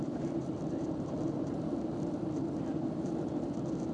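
Steady cabin noise of a jet airliner in flight, heard inside the cabin: an even rush of engine and airflow with a low hum.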